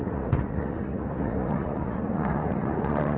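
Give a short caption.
Propeller warbirds with radial engines droning in the air-raid reenactment.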